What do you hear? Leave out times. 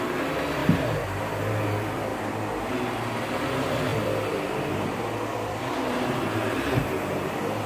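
Upright vacuum cleaner running steadily as it is pushed over carpet.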